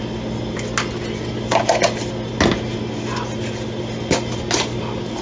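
Scattered light clicks and taps of kitchen utensils being handled, about seven in all, two close together about two seconds in, over a steady low hum.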